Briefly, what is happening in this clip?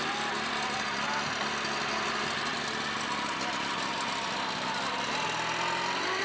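Small outboard motors running on the river with a steady drone.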